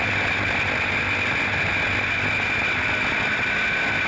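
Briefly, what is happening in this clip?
Small open-wheel race car's engine running steadily at racing speed, picked up on board by a helmet camera, with a steady high whine over loud, even wind and running noise.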